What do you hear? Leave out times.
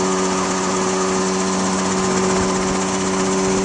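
Radio-controlled model aircraft's motor running at a steady pitch, heard from on board.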